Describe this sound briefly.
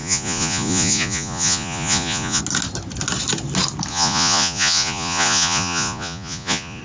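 Clear slime packed with small beads being poked and squeezed by hand, giving a dense, irregular crackling and popping.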